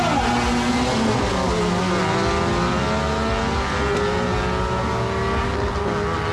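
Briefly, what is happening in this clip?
Drag race car engine revving hard.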